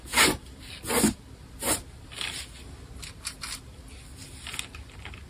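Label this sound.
paintbrush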